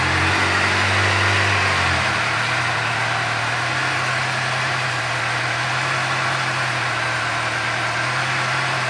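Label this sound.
motorcycle engine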